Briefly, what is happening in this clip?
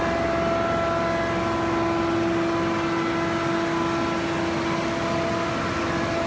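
Wood crushing machine running.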